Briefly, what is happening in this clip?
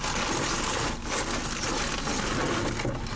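Irregular rustling and crinkling with small clicks, like material being handled close by.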